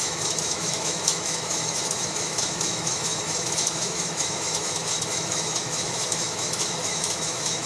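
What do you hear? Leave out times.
Fracino Roastilino fluid-bed coffee roaster running: a steady blower rush with coffee beans rattling as hot air tumbles them round the glass roasting chamber.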